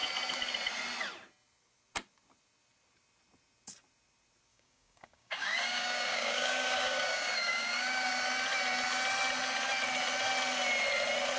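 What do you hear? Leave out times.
Small electric motor of a plastic BMW R90S model engine kit driving its plastic gear train and moving parts, a steady whirring with a wavering whine.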